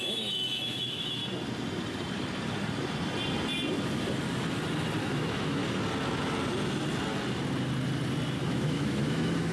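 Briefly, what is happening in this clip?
A steady stream of motorcycles riding past at low speed, their engines running and revving.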